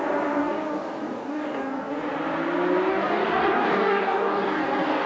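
Rally car engine revving hard as it approaches along the stage, its note climbing for a couple of seconds and then dropping at a gear change.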